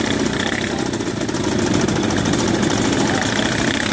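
Several motor scooter engines running at low revs with a steady hum as the scooters move off slowly in a group.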